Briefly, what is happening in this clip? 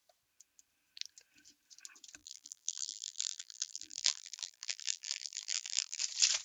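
Trading-card pack wrappers crinkling and being torn open, as a faint fine crackle in two spells.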